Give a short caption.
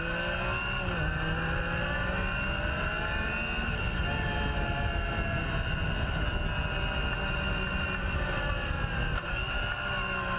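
Yamaha YXZ1000R side-by-side's three-cylinder engine running hard on the dunes, its revs rising and dipping several times as the throttle is worked.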